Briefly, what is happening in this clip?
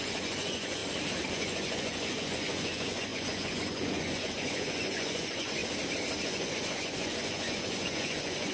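Railway ballast cleaning machine working at close range: a loud, steady mechanical din of the machine running while its excavating unit churns through the track ballast stones.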